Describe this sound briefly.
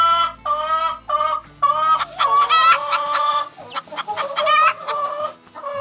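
Hens clucking with several long drawn-out calls.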